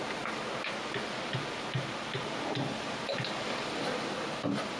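Light, irregular clicks and taps, about ten, from a whetstone holder on the guide rod of a guided knife sharpener being handled and set against a clamped chef's knife, one louder knock near the end.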